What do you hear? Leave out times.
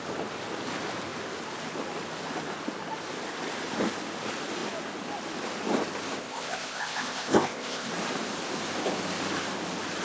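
Surf and waves washing at an inlet, with wind buffeting the microphone and the low steady hum of boat engines underneath. There are a few short louder moments.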